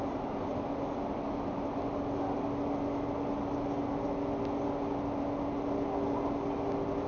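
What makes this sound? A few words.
welding arc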